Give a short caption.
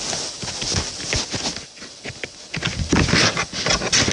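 Irregular rustling and crinkling close to the microphone, with scattered sharp clicks and crackles: handling noise, something being moved about and rubbed right at the mic.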